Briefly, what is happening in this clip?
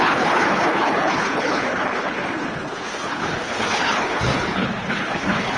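Loud, steady din of a hockey crowd in an ice arena.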